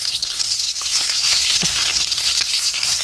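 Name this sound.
frying steak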